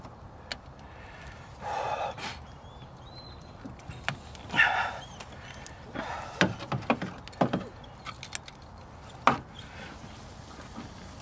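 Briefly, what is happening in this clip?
Scattered light clicks and metallic clinks as a spring hose clamp and a cable-operated hose clamp tool are worked onto a rubber radiator hose, with a few short rustles.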